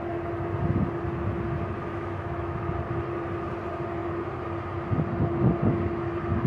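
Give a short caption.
Steady machinery hum of a moving cruise ship, a constant drone with one clear steady tone.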